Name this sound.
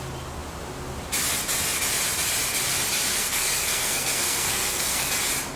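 spray can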